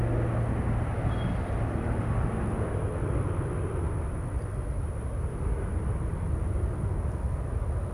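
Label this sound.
jet airliner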